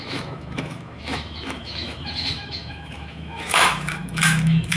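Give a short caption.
Crisp fried pani puri shells cracking and crunching as they are broken, bitten and chewed, with quieter wet chewing in between.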